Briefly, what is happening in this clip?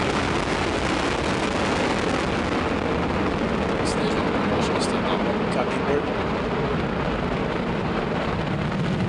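Falcon 9 first stage's nine Merlin engines burning during ascent: a loud, steady rumbling rush of noise.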